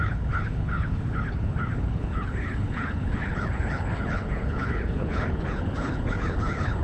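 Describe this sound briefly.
A flock of gulls calling overhead.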